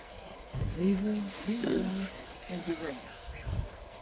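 A person's voice making two short murmured sounds at one low pitch, about one and two seconds in, then a few brief softer fragments.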